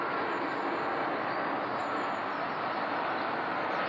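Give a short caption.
Airbus A330-300 jetliner on approach passing overhead, its Rolls-Royce Trent 700 engines heard as a steady jet rumble.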